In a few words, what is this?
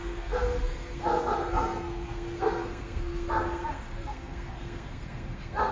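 voice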